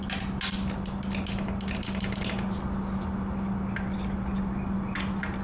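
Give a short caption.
Hand tools working a motorcycle's rear chain adjusters.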